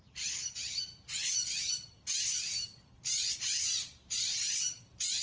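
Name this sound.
scrub jay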